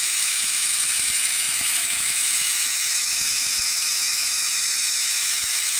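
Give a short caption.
Mini belt grinder running steadily, its abrasive belt grinding a flat steel bar pressed against the platen: a constant loud, high hiss with a faint steady whine underneath.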